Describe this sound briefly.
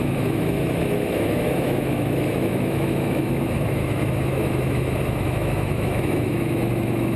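Motorcycle engine running steadily at road speed, with wind and road rush on the microphone.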